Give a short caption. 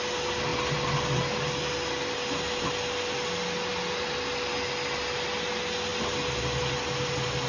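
Bambu Lab P1S 3D printer running a print.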